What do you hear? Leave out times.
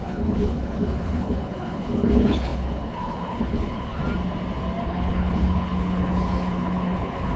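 Inside an E531 series electric train pulling away from a station: the traction motor and inverter whine climbs in pitch as the train accelerates, while wheel and rail rumble grows louder.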